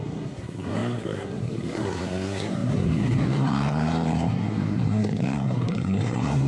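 Several 125cc pit bike engines revving and easing off as they race past on a dirt track, their pitch rising and falling with the throttle. The sound gets louder about two and a half seconds in as one bike passes close by.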